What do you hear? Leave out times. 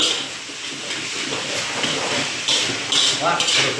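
Fried rice sizzling in a wok over a gas flame as it is stir-fried, with a metal utensil scraping and knocking against the wok several times.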